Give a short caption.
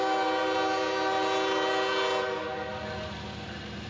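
Norfolk Southern GE ES44DC diesel locomotive's air horn sounding four blasts, long, long, short, long: the standard grade-crossing signal. A steady diesel engine drone runs under the horn and grows slowly louder as the train approaches.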